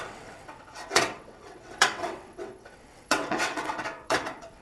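A small shaped sheet-steel patch piece being handled against a 1932 Ford grille shell while it is trial-fitted: about half a dozen sharp metallic clinks, roughly one a second, each with a short ring.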